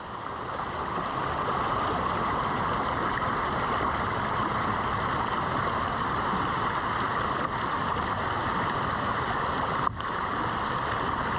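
Shallow rocky mountain stream rushing and splashing steadily over and between boulders, heard close to the water.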